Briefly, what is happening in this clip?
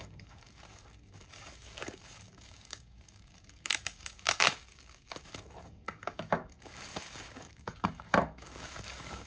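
Plastic packaging crinkling and rustling as a holographic bubble mailer is handled and opened by hand and the bubble wrap inside is unwrapped, with irregular crackles and a few sharper, louder crackles and rips.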